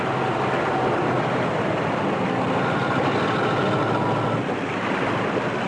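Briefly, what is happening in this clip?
ZIL-49061 amphibious 6x6's ZIL-130 V8 engine running with a steady drone under the rush and splash of water churned by its tyres and hull.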